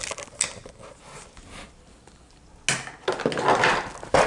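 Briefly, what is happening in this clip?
Packaging being handled: a few light clicks and taps of small parts.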